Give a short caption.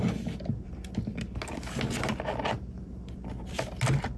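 Handling noise from a hand working over a paper instruction sheet and a small plastic wireless lavalier transmitter: irregular light clicks and paper rustling.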